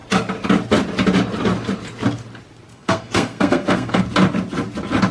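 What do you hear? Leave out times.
Screwdriver backing screws out of the steel hard drive cage of a desktop computer case: a run of small metallic clicks and scrapes.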